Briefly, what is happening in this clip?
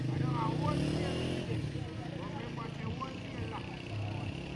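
Street traffic.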